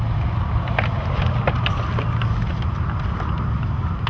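Wind buffeting the microphone with a steady low rumble. Over it come scattered light snaps and crackles of dry brush and twigs as someone pushes through undergrowth.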